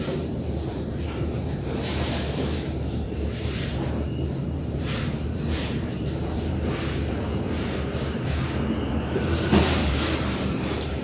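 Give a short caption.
Cloth being rubbed over stair steps by hand.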